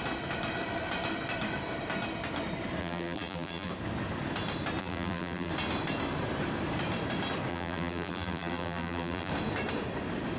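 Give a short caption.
Train cars rolling steadily past, wheels clicking over the rail joints in a continuous clickety-clack with the rumble of the cars.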